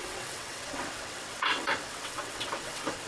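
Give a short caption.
Socket ratchet clicking on a Mercruiser Bravo One outdrive's bell housing nuts.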